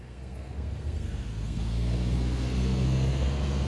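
A motor vehicle driving past on the street, its low engine hum and tyre noise swelling through the middle and fading toward the end.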